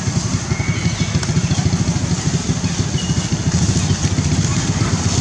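An engine running steadily with a fast, even low pulsing, like a motorbike idling.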